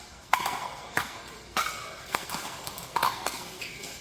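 Pickleball rally: paddles striking the hard plastic ball, a series of sharp pocks spaced about half a second to a second apart, each ringing in a large hard-walled hall.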